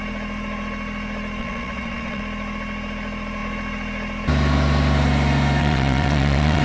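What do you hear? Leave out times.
Kubota BX23S compact tractor's three-cylinder diesel engine running steadily while the backhoe digs.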